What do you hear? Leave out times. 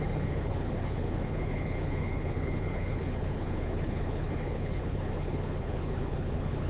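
Piper Tri-Pacer's engine running steadily at low power, heard from inside the cabin during the landing approach and rollout.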